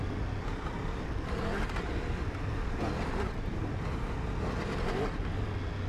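A Triumph Tiger 1200 Rally ridden fast on a dirt trail: its three-cylinder engine runs continuously, the revs rising and falling, under a steady rush of wind and tyre noise.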